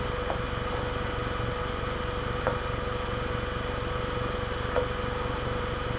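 Steady low electrical hum with a faint steady whine, broken by three soft clicks roughly two seconds apart.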